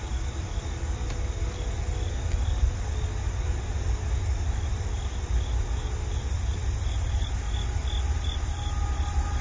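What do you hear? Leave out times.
Insects chirping in a faint, pulsing pattern over a steady low rumble.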